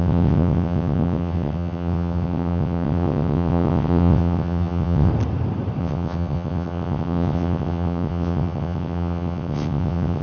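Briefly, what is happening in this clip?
BMW R 1250 GS Adventure motorcycle riding along a gravel road, heard as steady wind and road rumble. A few faint clicks come through along the way.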